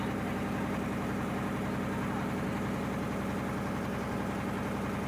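Single-cylinder diesel engine of a wooden popopo riverboat running steadily under way, its fast, even firing beat, the 'po-po-po' that gives the boat its name, holding constant throughout.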